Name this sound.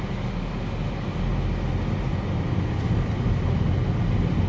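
car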